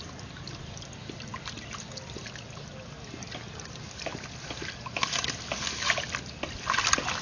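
Shallow ditch water splashing and trickling as a woven bamboo fish trap is handled and lifted out of it. Faint light splashes at first, then louder, choppy splashing from about halfway through.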